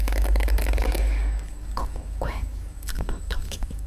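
Hairbrush bristles scratched rapidly close to the microphone: a dense run of scratchy strokes for about the first second and a half, then sparser, softer scratches.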